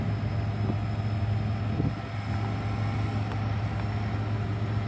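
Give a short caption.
Diesel engine of a John Deere 9670 STS combine running steadily.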